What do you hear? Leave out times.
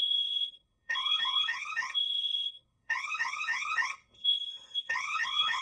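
Alarm siren of a DSC PowerSeries Pro panel sounding a fire alarm, set off by the wireless smoke detector.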